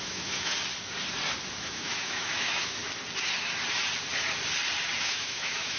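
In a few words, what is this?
sizzling water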